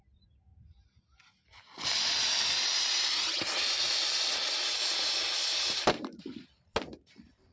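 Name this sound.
firework rocket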